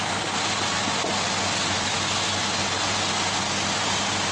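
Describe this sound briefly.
Steady hum and rushing hiss of kitchen ventilation.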